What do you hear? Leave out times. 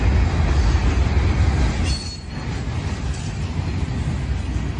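Freight cars of a BNSF manifest train (covered hoppers, boxcars and gondolas) rolling past: a steady, loud rumble of steel wheels on rail.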